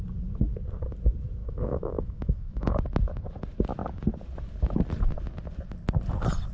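Underwater sound heard through a GoPro's housing during a free dive: a steady, muffled low rumble of water with scattered, irregular clicks and knocks.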